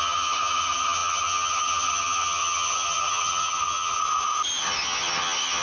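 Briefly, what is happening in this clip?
Cordless battery mini chainsaw running as it cuts into a log, a steady high whine.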